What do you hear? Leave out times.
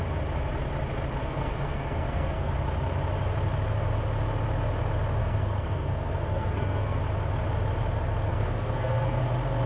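International tanker truck's engine running steadily as the truck reverses slowly, with small rises and falls in its note.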